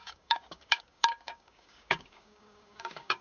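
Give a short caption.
Wooden spoon knocking and scraping against an enamel pot while vegetables are tipped into a stainless steel pot: a quick run of clacks with a short ringing note.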